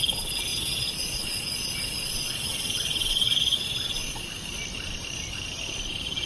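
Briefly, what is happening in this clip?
Night insects calling.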